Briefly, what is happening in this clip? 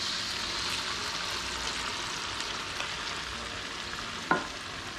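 Hot oil sizzling in a steel wok as spoonfuls of bala-bala vegetable-fritter batter deep-fry.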